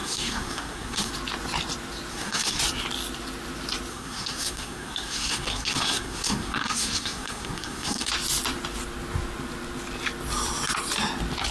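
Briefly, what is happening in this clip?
Graph-paper notebook pages being turned and folded by hand: crisp paper rustles and crinkles coming in irregular bursts.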